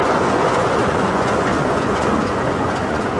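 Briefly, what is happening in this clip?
Sulzer twin-bank diesel engine of BR Class 44 'Peak' locomotive D4 running as the locomotive moves slowly along the track light engine, with wheels knocking over the rail joints.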